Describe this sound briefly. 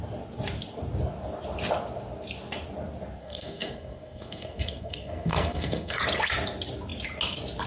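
Water dripping and splashing into a stainless steel bowl as raw turkey necks are lifted out of their soaking water and handled, in irregular small splashes and drips.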